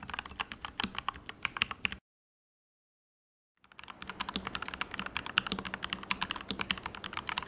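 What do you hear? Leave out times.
Fast, continuous typing on a NuPhy Halo75 mechanical keyboard: a dense run of keystroke clacks.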